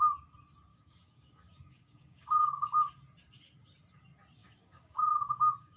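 Zebra dove (perkutut) cooing: three short phrases of quick stuttering coos, each under a second long, about two and a half seconds apart.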